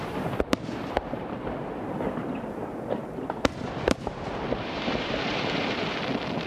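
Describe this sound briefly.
Aerial firework shells bursting in quick succession: many sharp bangs over a continuous rumble and crackle.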